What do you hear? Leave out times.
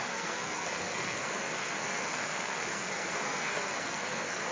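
Muddy floodwater rushing down a street, a steady, unbroken torrent.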